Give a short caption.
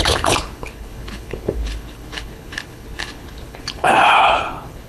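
Close-miked mouth sounds of a person drinking cold udon broth straight from the bowl.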